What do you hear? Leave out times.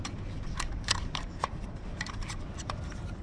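Scattered small clicks and taps with some rustling as a compact foldable drone is handled.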